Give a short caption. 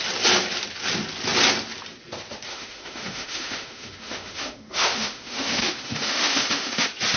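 Plastic shopping bags and plastic-wrapped packages rustling and crinkling as they are handled and unpacked, with brief lulls now and then.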